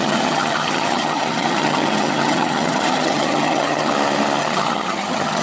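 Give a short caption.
Turbine helicopter running on the ground with its rotor turning: a steady engine whine over a low rotor hum.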